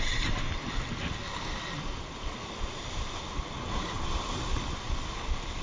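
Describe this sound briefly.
Sea waves washing against rocks with wind buffeting the microphone.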